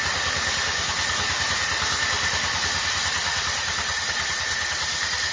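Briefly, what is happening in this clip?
Belt-driven band sawmill running without cutting.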